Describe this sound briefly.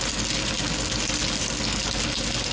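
Flat dumplings sizzling as they pan-fry on low heat in a square nonstick pan.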